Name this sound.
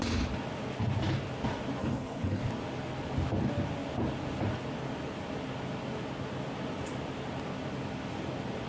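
leather rubbing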